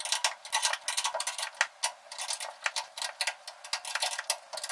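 Rapid, irregular metallic clicking from a hand tool as a nut is done up on a rock-slider mounting bolt through the chassis rail.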